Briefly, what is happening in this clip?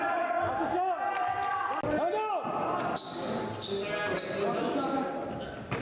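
Live court sound of an indoor basketball game, echoing in a large gym: the ball bouncing on the hardwood, sneakers squeaking in short chirps, and players' voices calling out.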